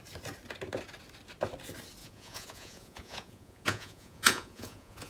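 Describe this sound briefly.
Ink pad rubbed and dabbed along the edge of a sheet of patterned paper: faint, irregular scratching and scuffing, with a few sharp taps and clicks.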